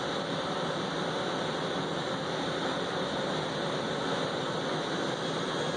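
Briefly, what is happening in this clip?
A 2000 Miyano LM-21 four-spindle CNC turning center running with its spindles spinning, a steady whir that does not change.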